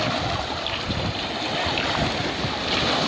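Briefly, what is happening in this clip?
Shallow sea water washing and lapping over rocks at the shoreline in a steady wash, with wind buffeting the microphone in uneven low rumbles.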